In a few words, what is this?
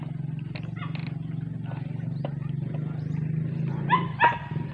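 screwdriver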